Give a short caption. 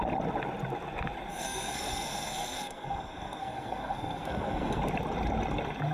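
Scuba diver breathing underwater through a regulator.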